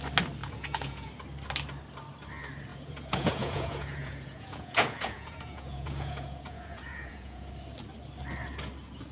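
House crows feeding at a plastic bowl: a handful of sharp pecks and taps, with faint bird calls now and then over a low steady hum.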